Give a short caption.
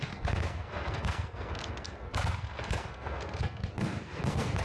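Fireworks display: aerial shells bursting in a rapid, continuous barrage of bangs.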